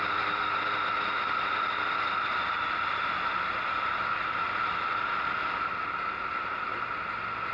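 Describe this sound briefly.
Street motorcycle engine running under load on an uphill ride.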